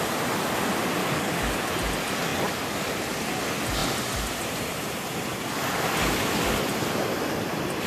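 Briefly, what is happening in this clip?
Ocean surf breaking and washing up on a sandy beach.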